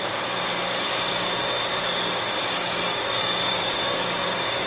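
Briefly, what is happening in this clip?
A burning chalet crackling with frequent sharp pops over a rushing noise.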